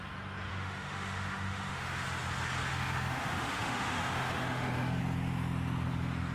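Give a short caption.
Steady outdoor traffic noise.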